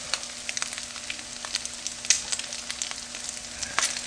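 Bacon, eggs and hash browns sizzling in grease on a Farberware electric nonstick griddle, with a steady crackle broken by frequent sharp pops and clicks.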